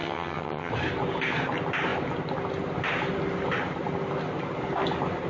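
Chicken meatball curry bubbling at the boil in a steel pot, with about five short wet plops and splashes as meatballs are dropped into it.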